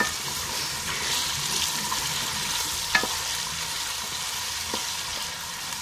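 Sliced taro root sizzling as it fries in oil in a large aluminium pot, stirred with a wooden spatula that knocks against the pot three times, the loudest knock about two and a half seconds in. It is being fried to take away its sliminess.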